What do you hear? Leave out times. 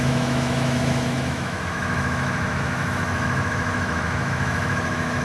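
Inboard engine of a small fishing caique running steadily under way, a continuous low hum with a constant pitch.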